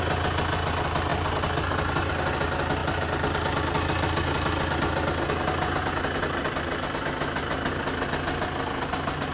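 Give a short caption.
Aprilia RS 50's 50 cc two-stroke single-cylinder engine idling through an Arrow aftermarket exhaust.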